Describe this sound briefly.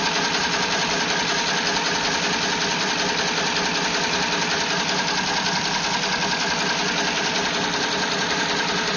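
Automatic chain welding machine running at speed.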